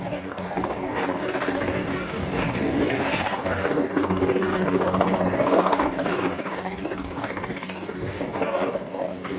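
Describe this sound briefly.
Helicopter hovering overhead with a load on a long line.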